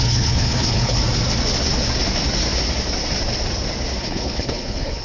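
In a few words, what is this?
train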